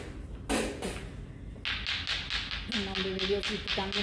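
Two small stones tapped together in a quick, even rhythm of about five sharp clicks a second, starting about halfway through, with a woman humming a steady note over them from near the three-second mark. Two short hissing blows come first.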